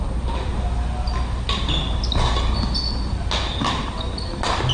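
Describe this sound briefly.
Badminton rally.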